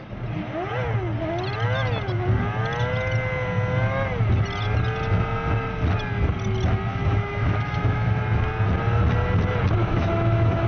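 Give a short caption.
Truck engine and road noise played back fast, so the engine's pitch is raised.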